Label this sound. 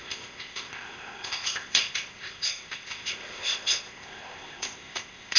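tubing cutter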